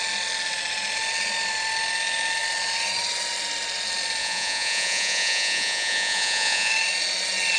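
Rotary car polisher running steadily with its foam pad pressed against the bonnet paint during a cutting pass, a constant motor whine over the hiss of the pad on the paint.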